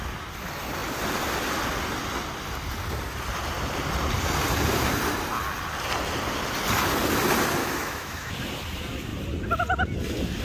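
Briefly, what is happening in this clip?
Small lake waves breaking and washing up a pebble beach.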